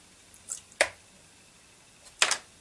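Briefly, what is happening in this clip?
Hands working in a plastic washing-up bowl of water: a few short splashes and knocks.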